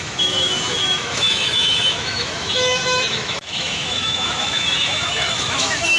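Street traffic with car horns sounding several times in short steady blasts, over background voices of a crowd.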